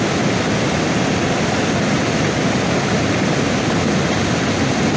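Swollen, muddy floodwater rushing and churning through rapids, a steady unbroken rush of water noise.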